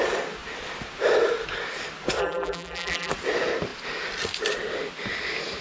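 A man's heavy breathing from exertion after a steep uphill climb, about eight breaths in quick, even succession, with a few sharp clicks between them.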